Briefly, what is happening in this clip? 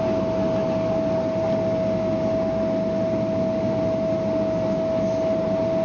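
Cabin noise inside a Boeing 777-300ER taxiing onto the runway: a steady rumble from the plane, with a single steady whine above it.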